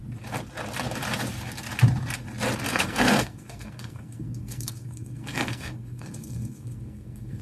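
Plastic mailing bag crinkling and rustling as it is handled, in faint bursts that are loudest about two and a half seconds in, then only small scattered rustles.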